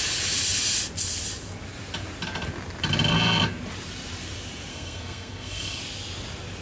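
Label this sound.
tyre air leak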